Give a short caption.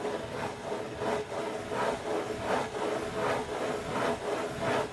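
Fingers scratching in circles on the lid of a corrugated cardboard pizza box: a continuous run of quick, rhythmic scratching strokes that starts abruptly.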